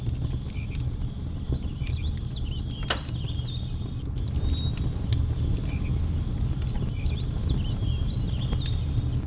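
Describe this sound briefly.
Wood campfire crackling.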